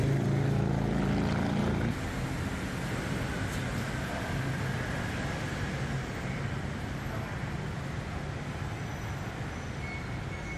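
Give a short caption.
Road traffic on a busy city street, with car and motorbike engines running.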